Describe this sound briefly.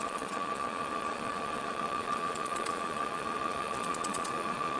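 Laser welding machine running with a steady hum and a constant high whine, crossed by short runs of faint quick ticks as the pulsed laser fires on a stainless steel seam.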